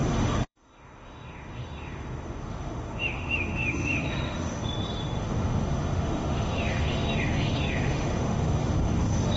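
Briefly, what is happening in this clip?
Background ambience of birds calling over a steady outdoor rumble.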